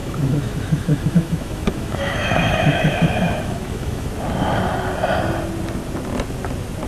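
A man breathing heavily: two long, noisy breaths, the first about one and a half seconds in and the second about a second after it ends, with a low rough rasp around the first.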